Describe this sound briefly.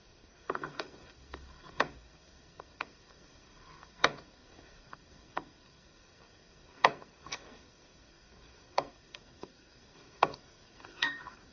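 Scattered taps and clicks of wood and steel tools handled on a workbench.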